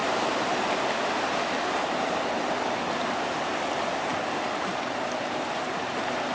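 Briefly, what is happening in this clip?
Propeller wash from a passing inland motor cargo ship.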